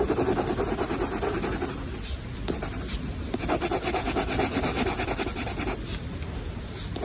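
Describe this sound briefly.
Prismacolor Parma Violet coloured pencil scratching on paper.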